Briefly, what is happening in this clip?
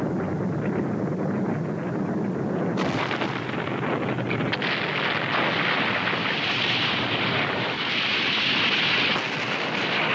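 Volcanic eruption: a continuous loud roar and rumble, broken by repeated sudden explosive blasts.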